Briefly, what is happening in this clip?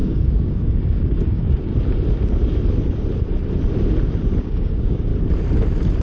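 Wind buffeting the camera's microphone over the rumble of a mountain bike's tyres rolling on a dirt singletrack, a steady loud low rushing noise.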